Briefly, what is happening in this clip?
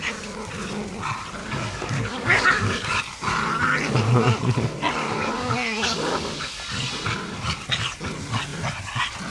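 A dog and puppies growling and scuffling as they tug at a rope toy in play.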